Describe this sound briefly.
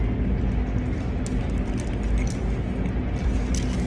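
A person chewing a mouthful of chicken crepe.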